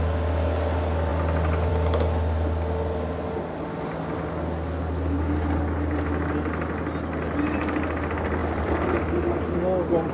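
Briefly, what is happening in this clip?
An engine running steadily: a low drone with a few held tones above it that shift slightly now and then, over general street noise.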